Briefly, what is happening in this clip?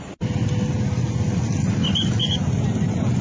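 Road traffic: engines of queued vehicles.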